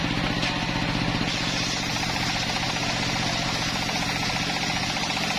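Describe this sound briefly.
Homemade circular sawmill running steadily, its engine-driven blade spinning with a constant drone. The blade rips through planks on and off, adding a rising hiss of sawing during two stretches.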